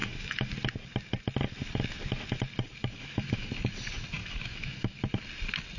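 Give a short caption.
Mountain bike ridden over a rough trail.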